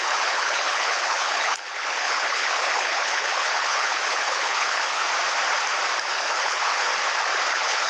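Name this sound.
stream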